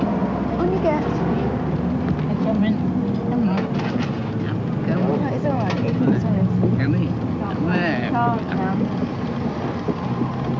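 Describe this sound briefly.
Double-decker bus's diesel engine running as it pulls up to the stop and passengers board, a steady low rumble under indistinct voices.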